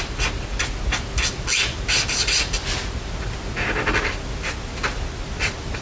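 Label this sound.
marker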